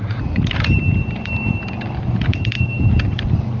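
A cordless drill's keyless chuck being fitted and hand-tightened on the metal shaft of a paint roller spinner. It gives an irregular series of sharp clicks and light metallic rattles.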